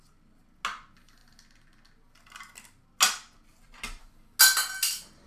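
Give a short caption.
Rigid plastic card holders and cards being handled and set down on a glass counter: a handful of sharp, separate plastic clacks.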